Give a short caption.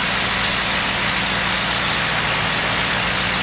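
Propeller-driven piston aircraft engine of a Fokker Dr.I replica running at a steady high setting with a loud rush of propeller wash.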